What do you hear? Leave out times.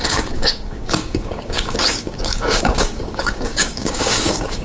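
Close-up chewing and biting as a person eats braised pork: irregular wet smacks, bites and clicks, with no steady rhythm.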